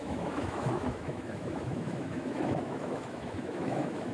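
Sea water washing against shore rocks, with wind on the microphone and one brief louder sound about two and a half seconds in.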